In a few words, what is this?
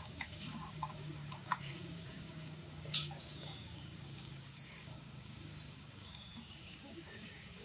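bird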